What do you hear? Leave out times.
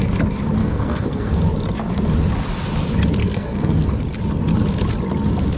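Steady low rumble of wind buffeting the microphone.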